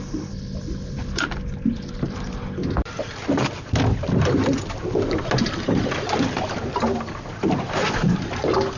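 Water lapping and slapping against the hull of a small center-console boat drifting at sea, with irregular knocks and splashes. It is quieter and steadier for the first three seconds, then busier with sharper slaps.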